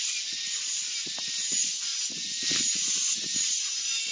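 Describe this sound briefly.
Angle grinder with an abrasive cutting disc cutting through a steel knife blank. It gives a continuous loud hiss, and the motor's whine falls and rises in pitch as the load on the disc changes.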